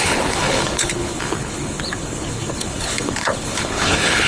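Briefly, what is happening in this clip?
Handling noises as a small roach is swung in on the fishing line and unhooked by hand.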